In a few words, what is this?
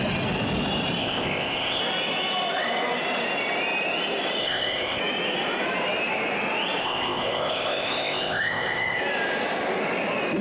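crowd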